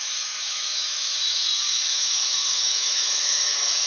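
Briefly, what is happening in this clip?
Electric power cutting tool cutting metal: a few light knocks.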